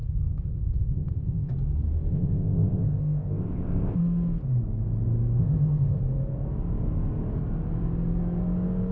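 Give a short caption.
Eighth-generation Honda Civic (Reborn) engine, heard from inside the cabin, pulling hard through the gears.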